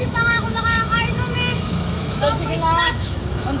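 A young child's high-pitched voice calling out in short bursts, twice, over a steady low rumble of road traffic.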